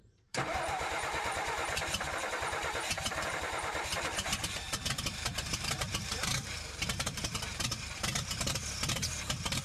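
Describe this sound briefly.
1962 Ford F600's inline-six gasoline engine cranking on the starter.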